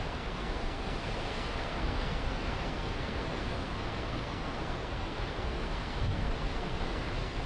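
Steady rushing of wind and distant sea surf, swelling briefly louder about six and a half seconds in.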